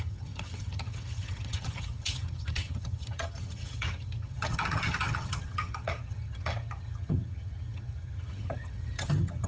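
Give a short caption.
Kitten's paws stepping and scratching in pellet cat litter, the pellets clicking and rattling in scattered bursts.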